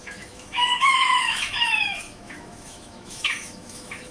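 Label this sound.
rooster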